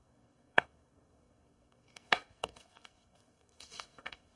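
Pages of a paperback book being handled and turned: a single click just under a second in, then a run of short paper rustles and clicks over the next couple of seconds.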